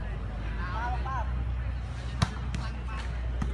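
Volleyball struck by players' hands or feet during a rally: four sharp slaps in quick succession in the second half, the first the loudest. A player's short shout comes about half a second in.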